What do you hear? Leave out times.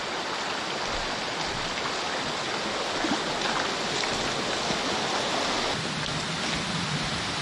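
Shallow rocky stream running: a steady rush of water over stones, with a few brief knocks.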